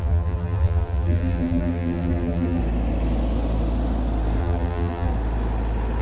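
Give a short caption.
Bobcat E42 mini excavator's diesel engine running with a steady low drone.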